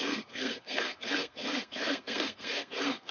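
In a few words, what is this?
bow saw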